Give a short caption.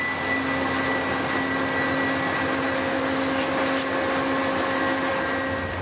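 Amtrak passenger train with GE P42DC diesel locomotives rolling past, its engines and wheels making a steady rumble.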